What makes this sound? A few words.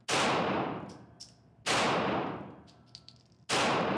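pistol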